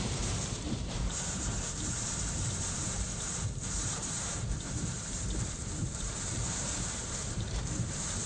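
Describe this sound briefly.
Typhoon-force wind and driving rain lashing a moving car, heard from inside the cabin: a steady high hiss of rain and road spray over a heavy low rumble of gusts.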